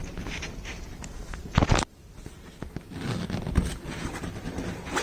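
Backpack being handled, its bottom zip pocket opened, with the rasp of the zipper and rustling of nylon fabric. Two sharp clicks about two seconds in are the loudest sounds.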